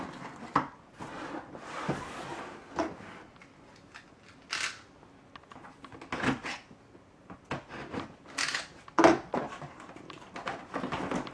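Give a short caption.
Cardboard laptop retail box being handled and opened by hand: irregular taps, knocks and scrapes of cardboard.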